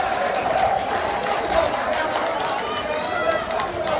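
Steady chatter of many overlapping voices from a crowd in a school gymnasium.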